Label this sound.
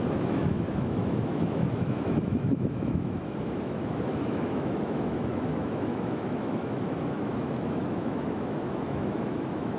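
wind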